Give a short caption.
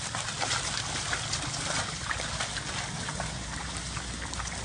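A pair of water buffalo haul a wooden plough through wet paddy-field mud.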